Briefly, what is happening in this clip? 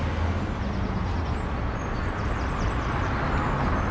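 Street traffic: a motor vehicle's engine running close by over road noise.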